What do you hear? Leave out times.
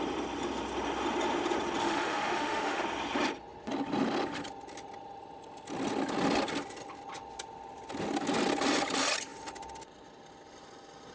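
Step drill bits cutting through sheet metal.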